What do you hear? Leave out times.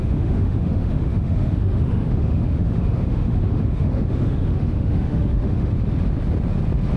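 Motorcycle riding at road speed, with loud wind rush over the microphone and the engine running underneath.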